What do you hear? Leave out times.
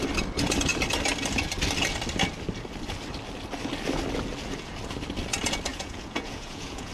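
Old 26-inch Specialized hardtail mountain bike ridden over rough, leaf-covered singletrack: the chain slaps against the frame and loose parts rattle, with frequent sharp clacks over the steady noise of the tyres rolling through dry fallen leaves.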